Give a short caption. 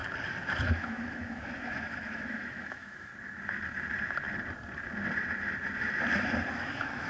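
Honda dirt bike engine idling steadily while stopped.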